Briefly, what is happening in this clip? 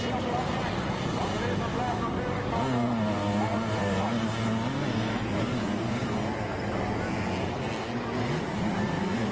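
Sidecar motocross outfits racing on a dirt track, their engines revving up and down as they pass.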